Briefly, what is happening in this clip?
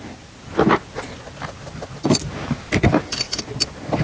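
An aluminium two-stroke engine crankcase and its steel pins are handled on a workbench: a run of irregular clicks, clinks and knocks as the case is worked on and turned over onto its side against wooden blocks.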